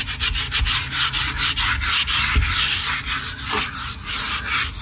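A cloth rubbed by hand back and forth over the boat's painted fiberglass hull in quick repeated strokes, wiping down the freshly polished surface.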